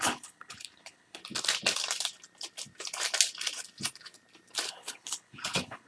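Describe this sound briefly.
Crinkling, rustling handling noise in irregular short bursts, as hands move and handle items on a tabletop.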